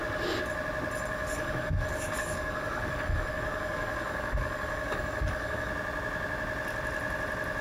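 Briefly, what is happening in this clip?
Ice-fishing rod and spinning reel being handled and reeled: faint scratchy squeaks and scrapes.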